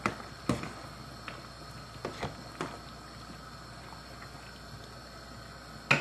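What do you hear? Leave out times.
Stainless steel ladle clinking against a china plate and the rim of a steel stockpot as sliced mushrooms are scraped into the soup and stirred.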